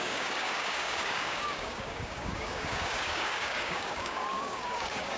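Small waves washing onto a sandy shore, swelling and fading about every three seconds.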